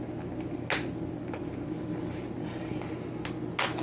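Cat purring softly as a steady low hum, broken by two sharp clicks, one about a second in and another near the end.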